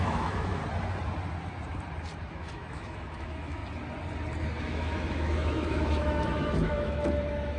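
Steady low rumble of a motor vehicle, swelling somewhat in the second half, with a sharp tick about six and a half seconds in.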